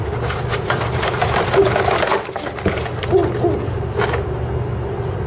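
Rock pigeon sitting on her egg giving a few short, low hoot-like grunts as a hand touches her. About a second in there is a burst of rustling from feathers and nest twigs.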